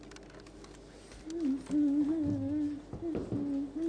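A person humming a wavering tune with closed lips, starting about one and a half seconds in, with a couple of light knocks partway through.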